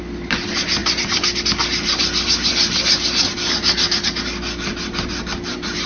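Sanding stick scraped rapidly back and forth over the paper-covered edges of a rat trap, about five strokes a second, roughing up the paper to distress and age it. A single click comes just before the sanding starts.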